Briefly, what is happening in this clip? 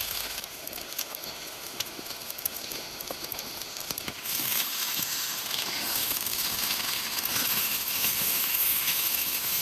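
Eggs with sliced red onion and chillies frying in hot oil in a wok, sizzling loudly with crackling.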